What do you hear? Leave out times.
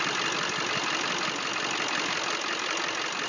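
Ford 7.3 Powerstroke V8 turbo diesel idling during a running compression test on cylinder eight. It runs rough with a misfire on number eight, which the mechanic puts down to internal wear from dust let in by a broken air filter box.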